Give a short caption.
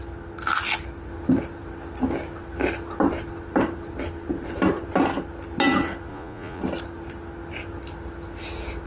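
Close-miked eating of a plate of rabokki noodles.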